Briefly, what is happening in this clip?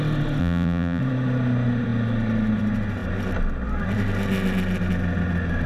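Motorcycle engine heard from on board, its note falling steadily as the bike slows, with wind rush that fades as the speed drops.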